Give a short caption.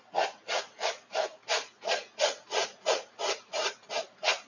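A bristle brush stroked across a stretched oil-painting canvas: a few spaced strokes.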